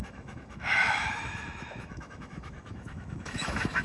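Dog panting rapidly, with a brief louder hiss about a second in.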